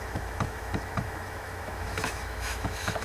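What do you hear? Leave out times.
Computer keyboard keystrokes and mouse clicks.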